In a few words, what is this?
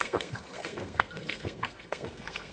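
footsteps in water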